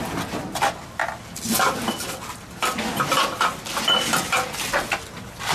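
Metal hand tools clinking and scraping on air-conditioner refrigerant piping at a wall penetration: an irregular run of sharp clicks and knocks, with a couple of brief squeaks.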